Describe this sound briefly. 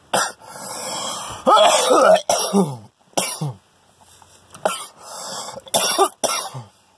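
A man coughing in a string of about seven to eight fits.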